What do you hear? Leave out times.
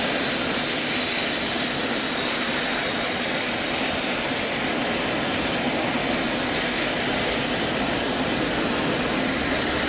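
Eurocopter EC135 helicopter running on the ground with its turbines and rotors turning: a steady, loud engine and rotor noise.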